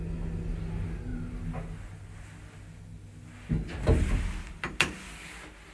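Asea Graham traction elevator running with a steady low hum that fades away as the car slows and stops. Then come a short rumble about three and a half seconds in and two sharp clicks a second later as the doors open.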